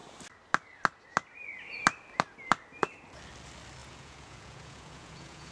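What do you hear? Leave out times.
A wooden mallet striking a guy-line stake to drive it into the ground.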